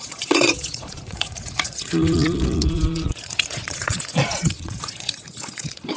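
Milky liquid poured in a thin stream into a stainless steel basin of turtle pieces, herbs and spices, splashing and dripping onto the food. A sharp knock comes about two-thirds of half a second in, and a steady low tone lasts about a second from just past one and a half seconds in.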